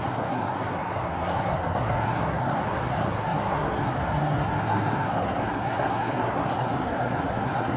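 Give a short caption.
Steady freeway traffic noise.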